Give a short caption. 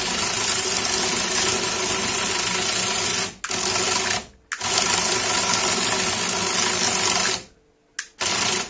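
Electric drive motors and plastic gearing of a CaDA C51018 remote-controlled brick tank whirring as it drives on its tracks.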